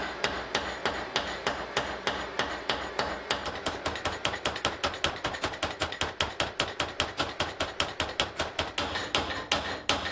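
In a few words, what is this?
hammer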